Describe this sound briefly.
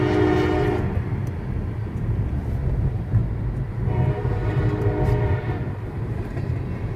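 CSX diesel locomotive's multi-chime air horn sounding the grade-crossing warning: a blast ending just as it begins, a long blast, a short one.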